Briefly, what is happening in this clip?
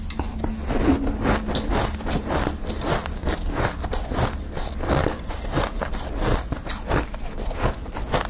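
Close-up biting and chewing of balls of packed shaved ice: a dense, continuous run of crisp crunching and crackling.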